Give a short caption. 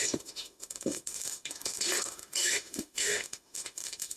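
A metal ladle scrapes and clinks against a metal wok as oil is worked around the heating pan.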